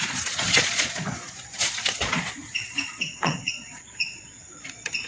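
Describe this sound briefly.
Kithul palm fronds and flower-stalk sheaths rustling and crackling as they are handled and pulled by hand, with several sharp snaps. Birds chirp in the background.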